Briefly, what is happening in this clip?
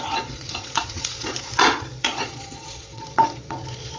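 Cut onion, green chilli and garlic sizzling in a little oil in a nonstick kadhai while a spatula stirs them, with irregular scrapes and knocks of the spatula against the pan.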